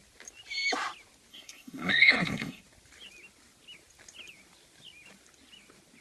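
Horse whinnying twice: a short call about a second in, then a longer, louder whinny just after two seconds.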